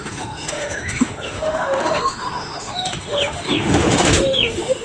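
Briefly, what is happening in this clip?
Caged zebra doves cooing in a run of short notes, with small birds chirping in short, high, falling calls repeated throughout.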